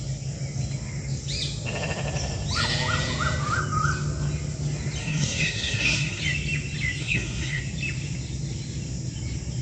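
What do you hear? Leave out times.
Outdoor ambience: birds chirping and calling on and off over a steady low hum and hiss.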